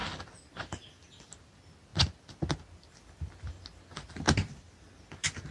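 Irregular soft thumps and clicks as a kitten pounces on, bats and tussles with a wand toy on carpet, the sharpest knocks about two seconds in and again past four seconds.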